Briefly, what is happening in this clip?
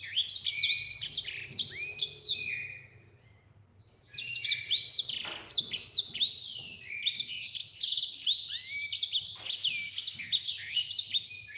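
Grey singing finch (the 'sanger') singing long, fast rolling phrases of high trills and slurred notes, in five bursts broken by short pauses.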